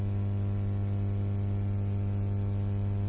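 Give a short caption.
Steady low electrical mains hum with a faint hiss: the background noise of a silent film transfer. No other sound.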